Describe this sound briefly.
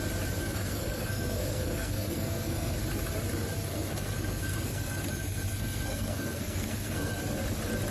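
Steam traction engine ticking over with a steady low rumble and hiss, voices of people nearby mixed in.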